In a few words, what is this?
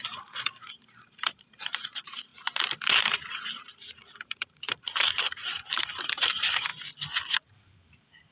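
paper wrapper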